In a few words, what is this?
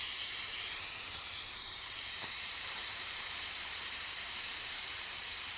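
pressure cooker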